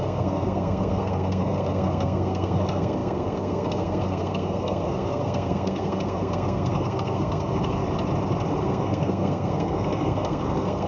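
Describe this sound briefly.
Kubota DC105X rice combine harvester working at full speed as it cuts rice: a steady diesel engine hum under a dense, even hiss of the cutter bar, threshing drum and straw.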